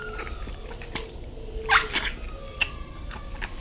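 Chewing a mouthful of crispy fried chicken sandwich, with a louder, noisier mouth sound about two seconds in and a single click a little later.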